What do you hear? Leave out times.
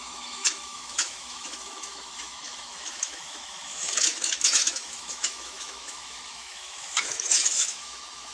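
Water running and splashing, with scattered sharp knocks and clatters.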